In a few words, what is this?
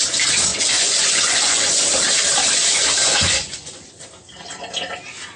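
water tap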